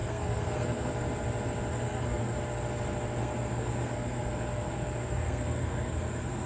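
Steady electrical hum made of several held tones, with a thin high-pitched whine above it and light hiss.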